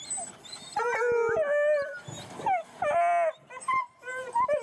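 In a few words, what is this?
dog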